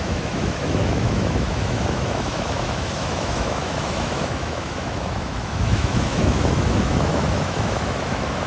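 Ocean surf breaking and washing up the beach, a steady rushing hiss that swells a little about six seconds in, with wind rumbling on the microphone.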